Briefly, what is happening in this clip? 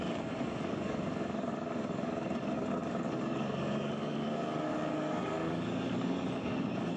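Motorcycle engine running steadily as the bike rides along, its pitch repeatedly rising and falling with the throttle, over a constant rush of road and wind noise.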